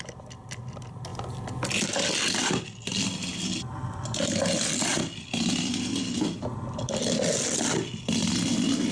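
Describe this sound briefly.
Plastic mechanism of a Hot Wheels Race & Rinse car wash playset clicking rapidly as it turns, carrying a die-cast car up through the wash tower.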